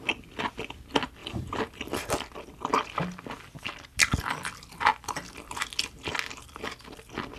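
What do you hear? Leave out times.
Close-miked chewing of steamed shellfish meat.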